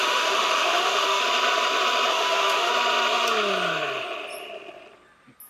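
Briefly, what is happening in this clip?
Electric mixer grinder running steadily at full speed, grinding mango pieces into pulp.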